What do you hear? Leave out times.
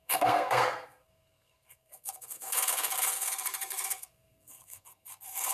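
A ring magnet scraping across a sheet of corrugated cardboard as it is moved over the surface, showing the magnet's pull working through the cardboard.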